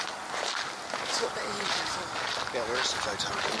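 Footsteps walking on a rough concrete path, with quiet voices talking a little way off partway through.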